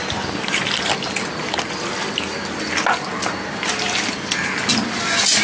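Wet squelching and small clicks of anchovies being mixed by hand into a thick masala paste to marinate, with one sharper tap about halfway.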